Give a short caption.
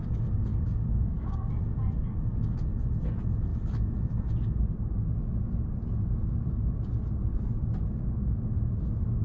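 Steady low rumble inside an E7 series Shinkansen car standing at a platform, with faint scattered clicks over it.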